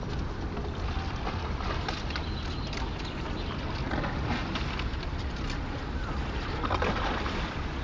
Rowers on the River Thames passing under the railway bridge (The brick bridge was designed by Isambard Kingdom Brunel and is commonly referred to as 'The Sounding Arch' due to its' distinctive echo).
Buckinghamshire, UK, 5 March